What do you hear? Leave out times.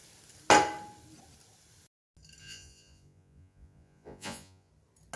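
A wooden spatula stirs and scrapes grated coconut, dried red chilli and whole spices as they dry-roast in a nonstick pan.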